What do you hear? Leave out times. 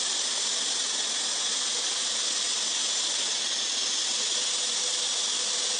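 Steady high-pitched drone of an insect chorus, unbroken throughout.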